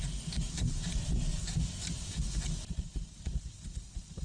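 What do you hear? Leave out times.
Chef's knife dicing carrots on a wooden cutting board: quick, irregular knocks of the blade striking the board.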